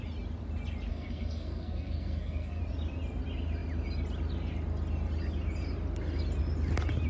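Steady low rumble of a distant approaching freight train, slowly growing louder, under songbirds chirping. A single sharp click comes about six and a half seconds in.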